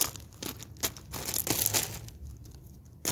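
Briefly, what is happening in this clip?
Irregular crackling and rustling among small stones and gravel, from the set being handled. Scattered sharp clicks run over a faint low hum.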